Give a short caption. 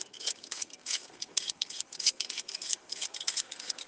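Light clicks, taps and scrapes of screws and a cordless drill-driver being worked on the compressor's sheet-metal cover, coming as a steady patter of short sharp sounds.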